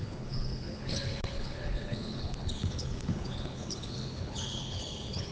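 Basketball game on a hardwood court: sneakers squeaking on the floor in short high chirps again and again, with a few thuds of the ball bouncing.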